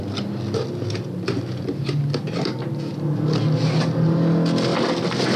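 Cardboard box being moved aside and a clear plastic bag crinkling around an electric planer as it is handled: a string of small crackles and taps over a steady low hum.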